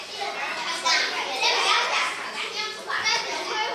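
A class of young children chattering, many voices talking over one another at once.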